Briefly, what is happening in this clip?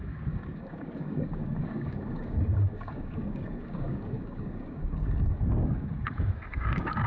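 Muffled underwater sound in a swimming pool: irregular bubbling and gurgling with scattered knocks as finned underwater-rugby players struggle for the ball and a scuba diver breathes out bubbles. Louder surges come and go, with faint steady tones underneath.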